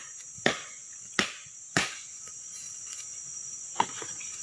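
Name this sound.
wood chopping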